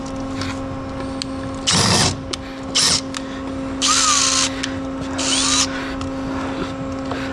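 Power drill driving screws into crate lumber in four short bursts, the first and loudest about one and a half seconds in, the motor's pitch sliding during the later ones. A steady low hum runs underneath.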